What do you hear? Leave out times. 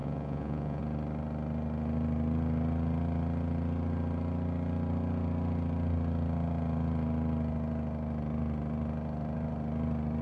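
Heavy diesel truck engine running under way, heard from inside the cab, its pitch rising and falling gently with the throttle.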